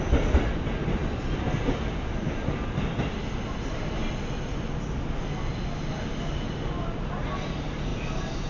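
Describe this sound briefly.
E257 series electric train running past close to the platform, its wheels clacking over the rail joints in rapid clusters of clicks. A faint whine sits underneath.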